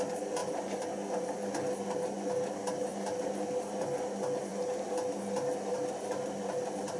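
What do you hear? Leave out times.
Hoover Optima OPH714D washing machine's drum motor turning the drum in a wash tumble.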